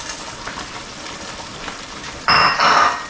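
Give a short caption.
Lobster and scallions sizzling in a pan as they are stirred.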